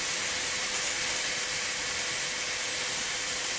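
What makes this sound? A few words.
air jet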